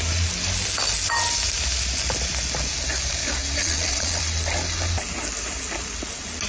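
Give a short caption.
A spoon stirring a sizzling oil and turmeric mixture in a metal pot, with clicks and scrapes of the spoon against the pot over a low steady rumble.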